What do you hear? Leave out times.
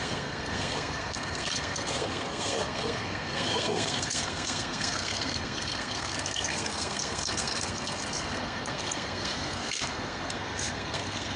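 Wet compost slurry in a plastic drum giving scattered small drips and pops over a steady low hiss.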